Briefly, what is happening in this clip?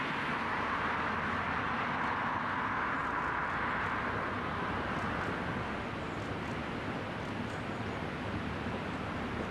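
Distant Austrian 298-class narrow-gauge steam locomotives.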